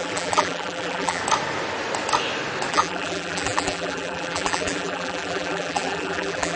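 Irregular light clicks of a computer mouse button, some in quick pairs, as web-page links are clicked to switch LEDs on the microcontroller board, over a steady hiss.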